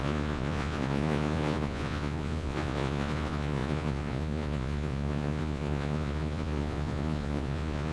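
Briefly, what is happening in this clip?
Loud, steady rush of freefall wind buffeting the microphone during a tandem skydive.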